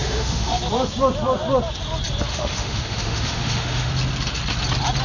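A steady low engine hum, like a motor idling close by. Distant voices call out for about a second, roughly half a second in.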